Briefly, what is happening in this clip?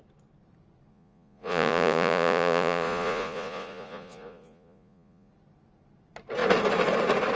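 Pencil sharpener grinding pencils in three bursts. The first is already running and fades out early.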